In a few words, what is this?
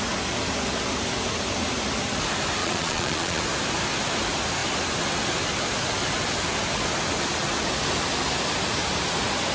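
waterfall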